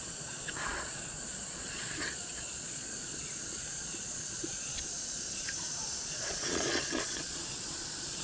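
A steady high-pitched drone of insects, with soft eating sounds: a louder cluster of slurps about six and a half seconds in as broth is sipped from a ladle.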